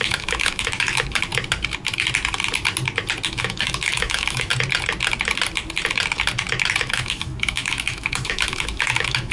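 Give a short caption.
Typing on a Think6.5 mechanical keyboard with a black polycarbonate case, Zealios v2 tactile switches with 67 g springs lubed with Tribosys 3204, and GMK keycaps.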